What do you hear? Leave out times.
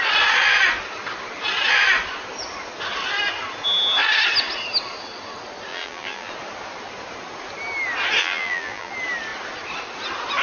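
Birds calling outdoors: a steady run of short chirps and calls.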